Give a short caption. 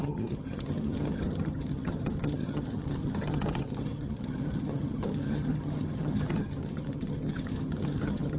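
Mountain bike ridden hard over an off-road race course.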